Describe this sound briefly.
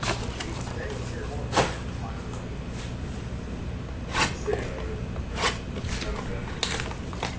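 A trading card box being opened and its plastic pack wrapping torn and crinkled by hand: scattered sharp crackles and clicks.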